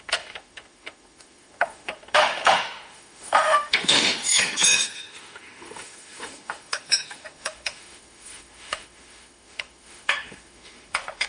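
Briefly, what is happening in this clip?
Steel pry bars clinking and scraping against the front bearing and housing of an Eaton Fuller Roadranger 13-speed transmission as the bearing is levered off the input shaft, a stubborn fit in its bore. Irregular sharp metal taps.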